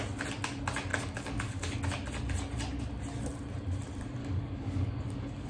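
Tarot cards being shuffled by hand: a rapid run of light clicks and flutters that thins out about halfway through, over a low steady hum.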